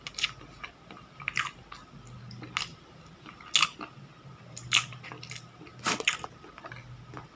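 Close-miked mouth sounds of a person eating cheese roll: chewing and wet lip smacks, about one sharp smack a second, with finger licking.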